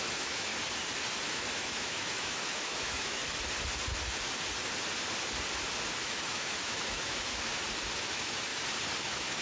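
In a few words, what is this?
waterfall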